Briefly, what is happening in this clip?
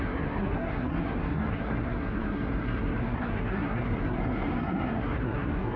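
Waterfall water pouring and splashing close by, a loud steady rush.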